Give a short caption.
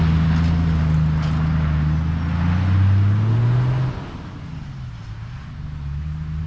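Toyota LandCruiser Troopcarrier's engine running as it drives, its pitch stepping up and down several times.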